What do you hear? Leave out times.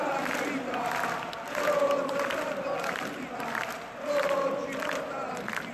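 Napoli supporters' end in a football stadium chanting and singing together throughout.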